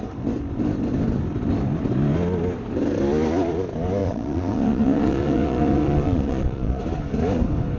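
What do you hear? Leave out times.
Dirt bike engine heard up close from the rider's position, revving hard and easing off again and again.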